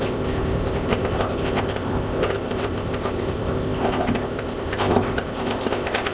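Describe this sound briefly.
A vehicle running at low speed: a steady hum over a low rumble, with scattered clicks.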